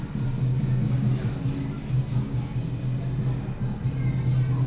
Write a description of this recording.
At the station next to the Community Carnival, Binaural recordings, Traditional percussion performances, Sony PCM D50 + Soundman OKM II